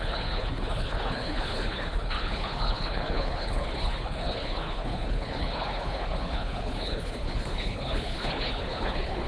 Magong City, Penghu County - in the fish market
in the fish market
Magong City, Penghu County, Taiwan